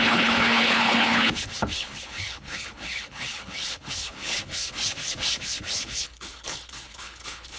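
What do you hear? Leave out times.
Water spray gun hissing against a silkscreen.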